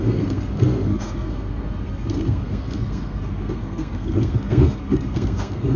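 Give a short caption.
Serrated bread knife sawing back and forth through the hard, crunchy crust of a tough sourdough loaf, a rough rasping with small crackles from the crust.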